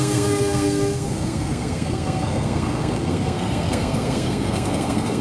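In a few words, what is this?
level crossing alarm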